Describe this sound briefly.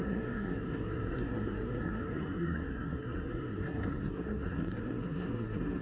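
BMW GS boxer-twin adventure motorcycle running steadily at riding speed on a gravel road, with wind on the microphone.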